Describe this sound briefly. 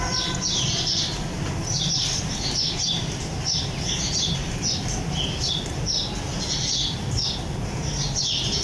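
Birds chirping in quick, irregular clusters of short high chirps, over a faint low steady rumble.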